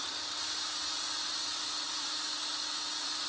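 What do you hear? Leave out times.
Power drill spinning a hole saw through the thin metal lid of a mesh container.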